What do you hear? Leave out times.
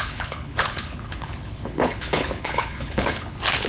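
Plastic snack cups and packaging handled and set down on a countertop: scattered light clicks, taps and rustles at irregular moments, over a faint steady low hum.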